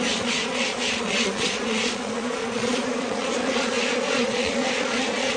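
A large cluster of honeybees hanging on the outside of a wooden hive box, humming: a steady, even drone.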